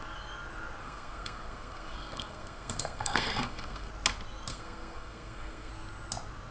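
Computer keyboard and mouse clicks: a handful of scattered sharp taps, spaced irregularly, over a low steady hum.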